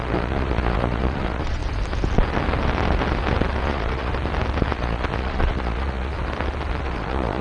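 Surface noise of an old optical film soundtrack: steady hiss and a low hum, with scattered crackles and one sharp pop about two seconds in.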